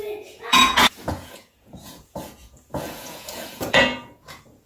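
Wooden spoon stirring palm oil in a stone-coated metal pot, scraping and knocking against the pot. There are two sharp knocks just under a second in and another about four seconds in, each with a brief ring.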